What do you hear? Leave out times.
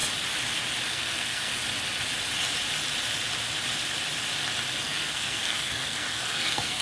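Raw ground beef sizzling steadily in a hot frying pan while a spatula breaks it up and stirs it.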